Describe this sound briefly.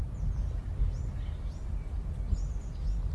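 Small birds chirping many times over a steady low rumble.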